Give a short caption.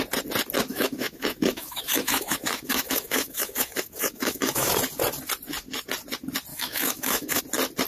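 Close-miked chewing of lump charcoal: dense, rapid crunching and crackling that goes on with only brief pauses.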